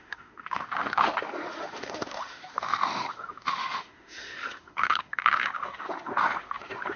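Floodwater trickling and gurgling, starting about half a second in and coming in uneven surges.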